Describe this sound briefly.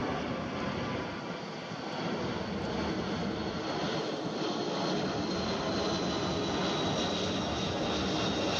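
Four-engined widebody jet airliner passing low overhead on approach, a steady jet roar that grows louder, with a thin engine whine that slides slowly down in pitch as it goes over.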